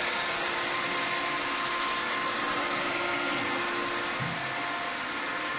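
Steady whirring drone of running shipboard machinery, with a constant hum in it.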